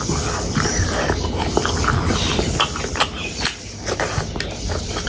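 Close-miked eating sounds: wet chewing and many sharp mouth clicks and smacks as a person eats spicy pork pickle and rice by hand.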